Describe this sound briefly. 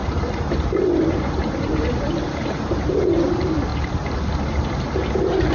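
Domestic fancy pigeons cooing.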